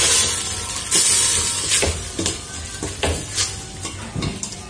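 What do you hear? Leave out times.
Chopped vegetables frying in oil in a stainless steel pot, sizzling as a wooden spoon stirs and scrapes them in repeated strokes.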